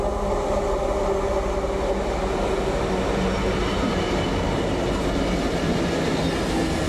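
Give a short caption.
A coupled pair of Freightliner Class 66 diesel locomotives running light, their EMD two-stroke V12 engines throbbing steadily with rail noise as they approach and pass.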